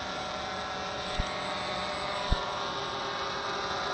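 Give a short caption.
Walkera QR X350 PRO quadcopter's four motors and carbon graphite propellers running steadily in flight, a dense even buzz of many tones.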